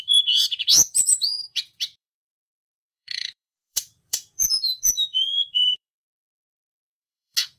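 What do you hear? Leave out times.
Male hill blue flycatcher (tledekan gunung / sulingan) singing: loud, high, clear whistled phrases of quick sliding notes, given in bursts with short pauses, with sharp clicks between some phrases.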